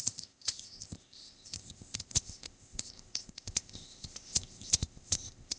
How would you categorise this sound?
Sound effects > Objects / House appliances